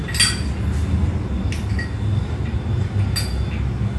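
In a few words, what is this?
spoon and bowl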